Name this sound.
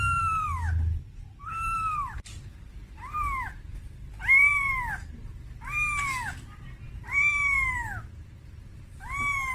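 kitten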